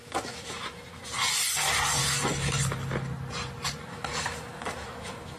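Paper page of a hardcover picture book being turned by hand, a soft swish about one and a half seconds in, with small paper rustles and taps around it as the book is laid open. Faint.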